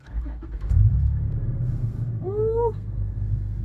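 Toyota FJ Cruiser's 4.0-litre V6 starting: the starter cranks briefly, the engine catches about a second in with a short flare, then settles into a steady idle.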